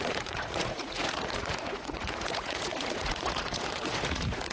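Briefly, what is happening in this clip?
Water splashing and dripping in dense, steady pattering as a gill net and its catch are handled in shallow water.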